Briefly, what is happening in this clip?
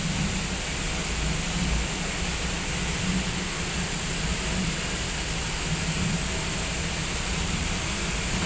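WashTec SoftCare 2 Pro rollover car wash applying foam wax: a steady hiss of spraying over a low machine hum.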